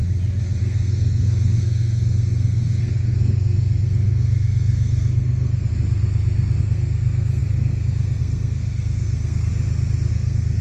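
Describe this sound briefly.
Diesel transit bus engine running with a loud, steady low rumble.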